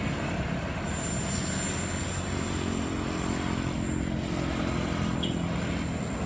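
A motor vehicle's engine running steadily: an even low drone.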